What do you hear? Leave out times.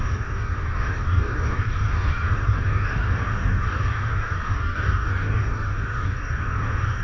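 Airflow from the paraglider's flight buffeting the camera's microphone: a steady low rumble of wind noise with a hiss over it.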